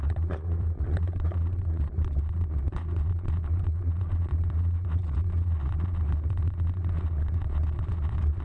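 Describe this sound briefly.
Wind buffeting and tyre rumble picked up by a handlebar-mounted camera on a cyclocross bike riding over dirt and gravel.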